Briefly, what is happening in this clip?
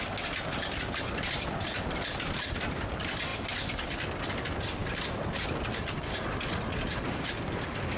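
Steady low rumble of a vehicle in motion, overlaid with a rapid, irregular clatter of rattling clicks.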